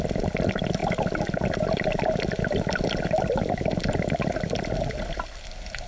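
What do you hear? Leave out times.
Muffled rushing and sloshing of seawater heard underwater just below the surface, as waves move the water around the swimmer.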